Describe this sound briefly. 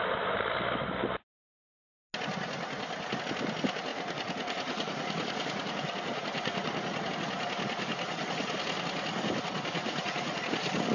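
John Deere four-wheel-drive articulated tractor's diesel engine running steadily as it pulls tillage gear.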